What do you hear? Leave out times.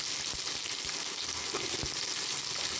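Shallots, garlic cloves and green chillies sizzling in hot oil in a non-stick kadai.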